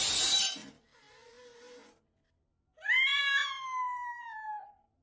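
Domestic cat giving one long, drawn-out yowl of about two seconds, about three seconds in, sliding slowly down in pitch as it squares off with its own reflection. A brief loud rush of hiss-like noise comes in the first half-second.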